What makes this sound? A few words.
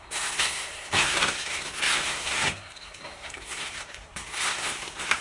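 clothes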